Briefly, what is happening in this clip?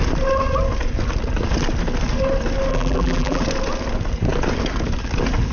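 Steel Commencal Meta hardtail mountain bike descending a dry, rocky dirt trail at speed: a continuous rumble of tyres, wind and rattling bike with frequent knocks.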